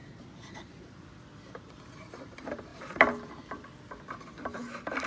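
A cane scraping and rattling against the plastic inside a pond filter's media chamber while fishing out a loose piece of pressure pipe, with a sharp knock about three seconds in and a run of scrapes and knocks near the end.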